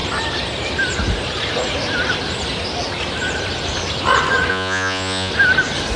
Suchy Las, road surrounding the landfill site - raven passing
ravens screams in the forest. proper wet natural reverb
Poland, 3 February, 14:57